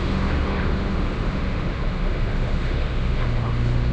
花蓮市國富里, Taiwan - Corner the market
sitting in the Corner of the market, Traffic Sound
Binaural recordings
Zoom H4n+ Soundman OKM II